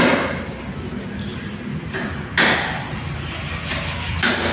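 Sharp metallic knocks, four spread-out hits with a short ring after each, the loudest near the middle, over a steady low hum.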